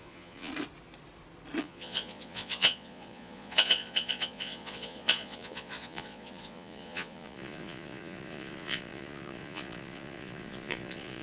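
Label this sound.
dishes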